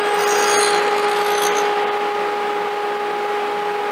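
Table saw with a stacked dado set spinning, a steady hum with a higher tone above it, faint in the mix.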